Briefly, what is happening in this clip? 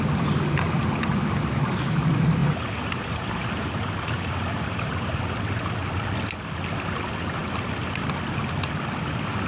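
Shallow creek water trickling over rocks, a steady running sound.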